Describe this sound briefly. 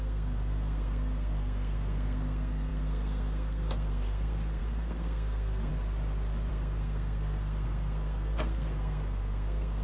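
Excavator engine running steadily under load, heard from the machine itself, with a few sharp metallic clanks spread through.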